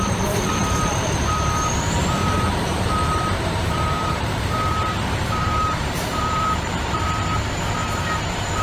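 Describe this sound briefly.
Fire truck's back-up alarm beeping steadily over its diesel engine running as the tower ladder reverses.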